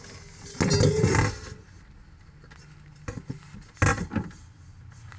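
Handling knocks and scraping as a phone is moved about inside a cramped under-sink cupboard: a loud cluster about a second in and a shorter one about four seconds in, over a low steady hum.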